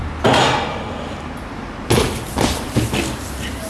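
A BMX bike and rider crashing on concrete stairs: one sharp impact about half a second in, then a louder cluster of impacts and clatter from about two seconds in as the bike clips the last step and rider and bike hit the pavement.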